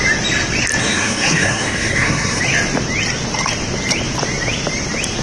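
A bird calling over and over in short rising chirps, about two or three a second. Faint crunchy clicks of raw green mango being chewed come through, the sharpest about three and a half seconds in.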